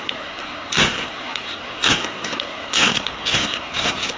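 Knife spine scraped hard down a ferrocerium rod, throwing sparks to light a tinder bundle. There are repeated rasping strikes, about one or two a second, with a few sharp clicks, as the tinder keeps failing to catch.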